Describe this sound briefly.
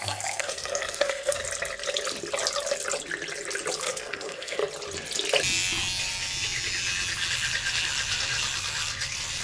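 A few knocks and clicks.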